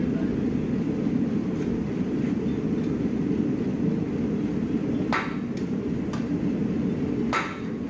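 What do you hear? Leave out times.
Hammer blows on steel during forging.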